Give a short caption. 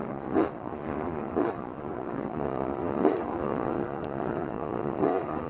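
Motorcycle engine revving up and down over and over.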